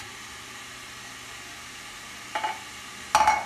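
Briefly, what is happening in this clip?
Round metal cake tins knocking against the aluminium tray of a steamer pot as they are set in.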